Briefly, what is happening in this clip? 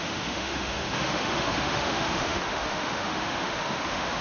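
Steady rain.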